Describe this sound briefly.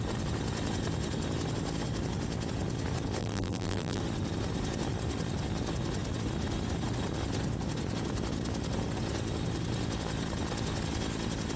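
Helicopter in flight: steady, unbroken rotor and engine noise centred on a low hum, heard close up from a camera mounted on the outside of the aircraft.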